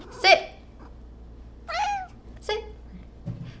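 A domestic cat meowing several times in short calls, the loudest just after the start and another, rising and falling, about two seconds in.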